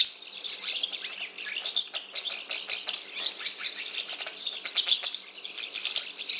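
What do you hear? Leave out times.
Asian pied starling (jalak suren) chattering nonstop in a fast stream of high notes.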